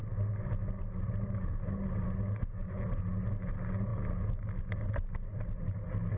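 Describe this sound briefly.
Steady low rumble of wind buffeting a bicycle-mounted camera's microphone, mixed with tyre and road noise and nearby car traffic.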